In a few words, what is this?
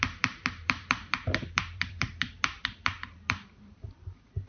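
key scraping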